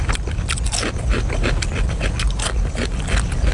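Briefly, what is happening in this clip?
Close-up chewing and crunching of food, with many short sharp crackles over a steady low rumble.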